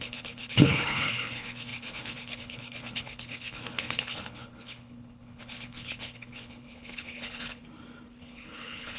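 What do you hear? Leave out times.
Fingernail buffing block rubbed in quick back-and-forth strokes over small plastic model-kit parts, a soft, faint scratchy sanding that scuffs the smooth plastic so primer will hold.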